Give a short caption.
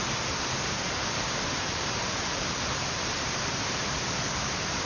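Waterfall: a steady rush of falling water that does not let up.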